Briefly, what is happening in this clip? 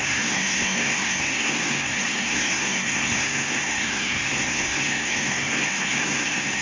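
Water from a bath tap pouring into a filling bathtub, a steady rushing hiss that doesn't change.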